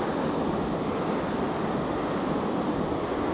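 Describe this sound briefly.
Pacific Ocean surf: a steady, even wash of breaking waves with no single crash standing out.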